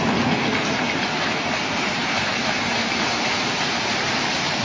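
Stage spark fountains (gerbs) going off, a loud steady hiss.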